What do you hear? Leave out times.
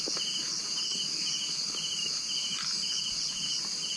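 Night insects.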